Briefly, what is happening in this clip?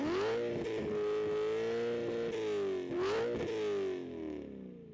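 BMW E92 M3's 4.0-litre V8 breathing through an R1 Motorsports custom full exhaust: it idles steadily.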